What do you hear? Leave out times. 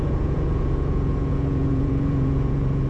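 Helicopter running steadily: a loud, even drone of engine and rotor with a strong low hum that does not change.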